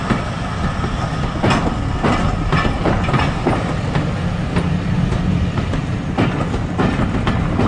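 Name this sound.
train wheels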